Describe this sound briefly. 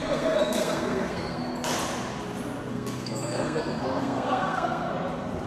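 Badminton play in a large hall: several sharp racket strikes on the shuttlecock, with short squeaks of shoes on the court floor, all echoing in the room.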